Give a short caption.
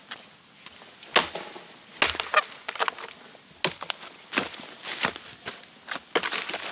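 Axe chopping into a weathered log.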